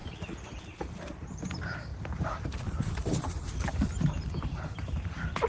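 Footsteps of a person and two dogs walking over dry leaf litter and onto a wooden boardwalk: irregular crunching and knocking steps, which grow louder about halfway through.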